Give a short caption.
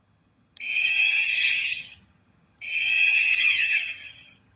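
Miniature turbocharger keychain playing recorded turbo spool-up whistles through its tiny speaker.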